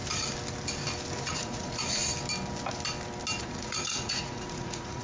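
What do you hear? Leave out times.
Food sizzling on a teppanyaki iron griddle, with metal spatulas scraping and clinking across the hot plate.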